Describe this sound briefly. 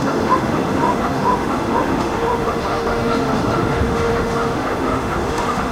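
A flock of waterfowl calling continuously, with many short calls overlapping in quick succession over a steady background noise.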